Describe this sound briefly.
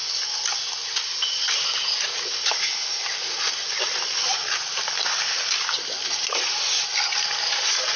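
Steady high-pitched insect drone.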